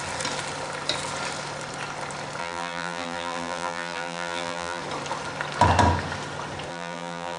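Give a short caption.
Chicken pieces and fried onions sizzling in hot oil in a nonstick pot while a wooden spatula stirs them, browning the chicken (bhunai) for a biryani korma. A few sharp knocks of the spatula against the pot stand out.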